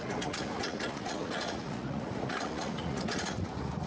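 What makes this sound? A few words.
roller coaster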